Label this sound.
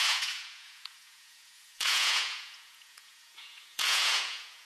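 pistol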